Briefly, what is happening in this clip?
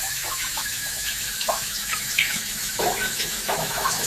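Water running from a hose into a basin in a small tiled bathroom: a steady hiss with small scattered splashes and drips.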